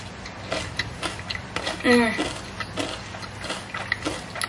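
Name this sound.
chewing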